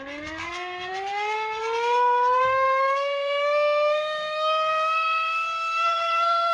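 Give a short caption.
Hand-cranked mechanical siren being wound up.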